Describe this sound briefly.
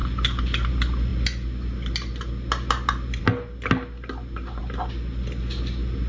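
A metal utensil clinking and scraping against a small glass bowl while stirring a thick mayonnaise dipping sauce, in irregular quick clicks over a steady low hum.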